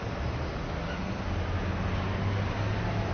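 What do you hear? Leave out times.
City street traffic noise with a steady low rumble. A siren sounds over it, its pitch sinking.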